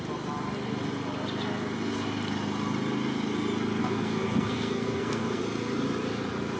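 Steady low drone of a running engine, with one short click about four seconds in.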